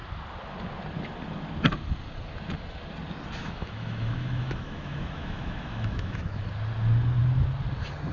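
Low hum of a motor vehicle engine running, swelling about seven and a half seconds in, over wind rumble on the microphone. A single sharp click comes about one and a half seconds in.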